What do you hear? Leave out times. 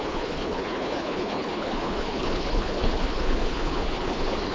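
Rushing water of a mountain trout stream tumbling over rocks: a steady, even rush with no breaks.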